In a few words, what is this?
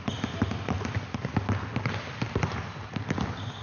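basketball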